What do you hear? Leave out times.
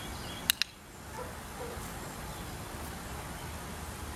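Backyard ambience.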